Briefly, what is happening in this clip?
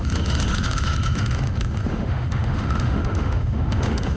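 Wind buffeting the camera microphone over the noise of a mountain bike's knobby tyres rolling on a dirt trail: a steady low rumble with hiss on top.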